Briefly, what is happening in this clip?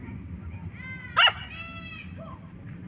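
A husky barking in short, high yips, mostly in quick runs of two to five, with a few longer drawn-out calls between them. A steady low hum runs underneath.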